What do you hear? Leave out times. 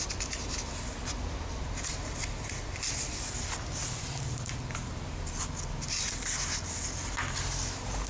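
Comic-book pages being turned and smoothed flat by hand: short, irregular paper rustles and swishes, over a faint low steady hum.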